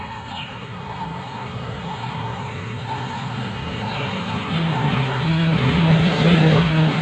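Outdoor rural ambience: a steady noisy hiss that swells toward the end, with two short falling bird chirps, one about half a second in and one about four seconds in.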